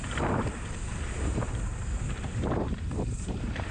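Wind buffeting the microphone as a Canyon Spectral 29 mountain bike rides fast down a dirt flow line, with the rumble of its tyres on the trail and several louder surges.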